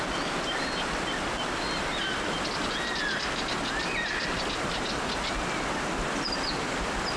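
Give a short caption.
Birds chirping and calling over a steady background rush of water from the river and rain.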